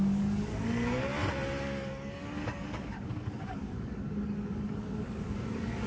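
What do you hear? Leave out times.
Honda four-cylinder VTEC engines accelerating hard in three clips cut together. Each is a rising engine note broken by gear changes. The first is heard from inside a turbocharged car; the last is a Civic hatchback pulling away, its pitch climbing steeply.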